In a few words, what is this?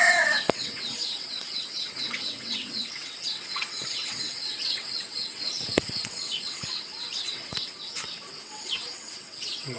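rooster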